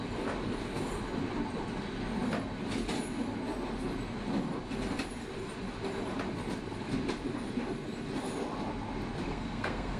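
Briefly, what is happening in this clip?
SU42 diesel locomotive running at speed, heard from inside the cab: a steady engine and running-gear drone, with the wheels clicking over rail joints now and then.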